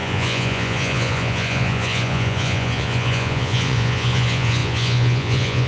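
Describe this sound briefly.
International Harvester C tractor's four-cylinder engine running steadily, with a light, even mechanical ticking over a low hum.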